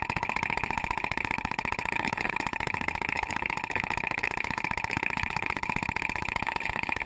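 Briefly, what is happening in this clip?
Stanley BR-37 hydraulic breaker hammering rock underwater.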